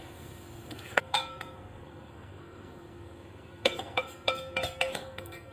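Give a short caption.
A small ladle clinking against the batter bowl and the apem mold pan as batter is ladled into the cups.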